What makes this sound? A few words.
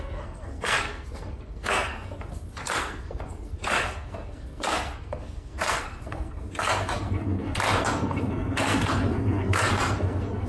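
hand clapping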